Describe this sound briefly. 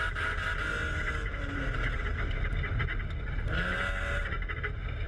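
Race car engine heard from inside its stripped, roll-caged cabin on a dirt track, running with its pitch rising and falling as the revs change.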